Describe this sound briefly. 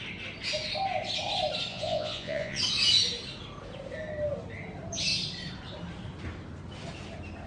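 Caged songbirds chirping and singing in quick high bursts.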